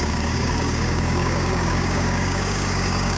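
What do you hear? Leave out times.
JCB 3DX backhoe loader's diesel engine running under varying load, its pitch rising and falling several times as the front loader bucket is worked.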